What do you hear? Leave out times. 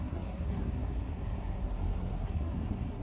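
Steady engine and tyre rumble heard inside a vehicle's cab while it drives at highway speed, a low, even drone with no sudden events.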